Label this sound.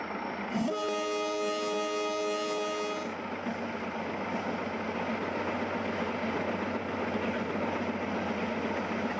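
train horn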